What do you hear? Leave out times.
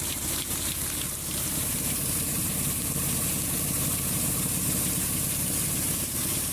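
Stone grain mill running steadily, grinding cereal grain into meal: a constant hum with a steady hiss.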